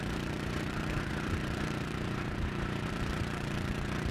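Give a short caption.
Honda cruiser motorcycle's engine running steadily under way at road speed, heard close up with a constant rush of wind and road noise.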